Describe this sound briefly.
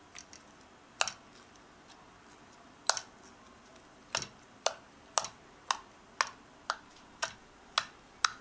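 Yellow fluffy slime being kneaded and pressed by hand in a glass dish, giving off many sharp, irregular clicks and pops, bunched in quick runs in places. The slime has just set to a fluffy, no longer sticky texture.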